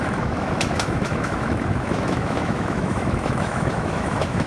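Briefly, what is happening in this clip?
Class 37 diesel locomotive's English Electric V12 engine working hard at the head of a train, heard from an open coach window with wind rushing past and the clickety-clack of wheels over rail joints.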